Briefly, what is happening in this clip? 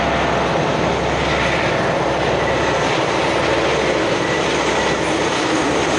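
Diesel-hauled freight train passing: a long line of wagons rolling by with a steady rumble and clatter of wheels on the rails, growing louder.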